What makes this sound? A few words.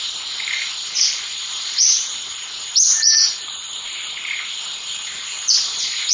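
bird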